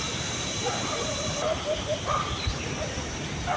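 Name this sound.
insect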